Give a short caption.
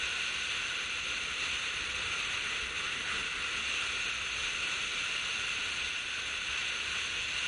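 Steady rush of wind and road noise on the microphone of a GoPro mounted outside a car driving at speed, with no change in level.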